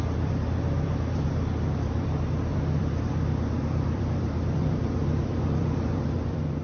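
Steady low machinery rumble with a slight throb about once a second, fading out at the very end.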